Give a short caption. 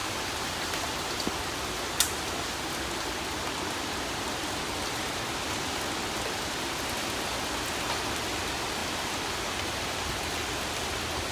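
Steady rain falling, an even hiss.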